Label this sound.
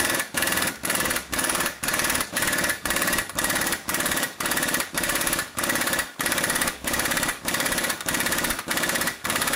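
impact wrench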